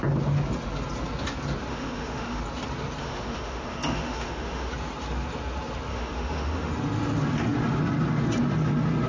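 A sharp metal clank about half a second in, then a few lighter knocks and clicks, as a brisket tray and a pellet smoker's lid are handled, over a steady low hum that grows slightly louder near the end.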